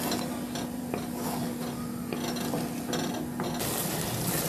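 Wooden spatula stirring thick, wet semolina halwa in a metal pan, scraping and tapping against the pan's sides. A faint steady hum under it stops about three and a half seconds in, and the stirring noise grows louder after that.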